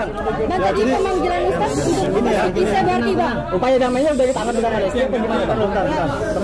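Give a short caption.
Several people talking at once: loud, indistinct chatter with voices overlapping.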